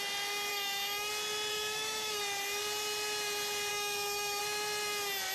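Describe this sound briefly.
Budget handheld electric router with a bearing-guided CMT bit spinning up to a high, steady whine and cutting along a right-angle template through a furniture panel.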